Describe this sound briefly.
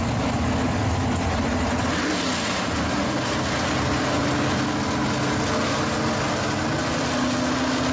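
Drag cars' engines idling loudly, the closest a 1965 Pontiac GTO drag car.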